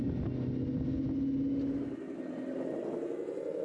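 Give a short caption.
Ford Mustang's engine and exhaust running with a deep rumble as the car drives.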